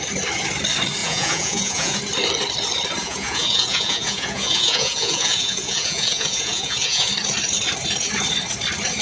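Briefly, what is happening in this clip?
Wood lathe spinning a long wooden spindle while a hand-held chisel cuts along it: a steady scraping with a constant fine rattle from the machine.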